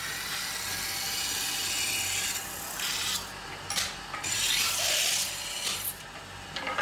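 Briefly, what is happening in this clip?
A hand tool scraping against a metal pan spinning on a lathe, in uneven hissing surges over a steady motor hum.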